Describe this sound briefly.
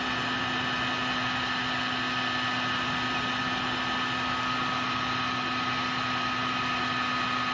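Electric heat gun running steadily on its high heat setting, a constant whooshing hum with a faint steady whine, blowing hot air onto a heat-shrink solder-seal butt connector to shrink the sleeve and melt its built-in solder.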